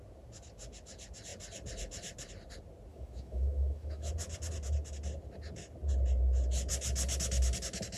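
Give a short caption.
Felt-tip marker tip scribbling back and forth on paper, faint runs of quick scratchy strokes in bursts with short pauses.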